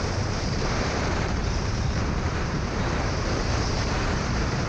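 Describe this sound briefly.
Steady wind rush buffeting a helmet-mounted camera's microphone from the airflow of descending under a parachute canopy.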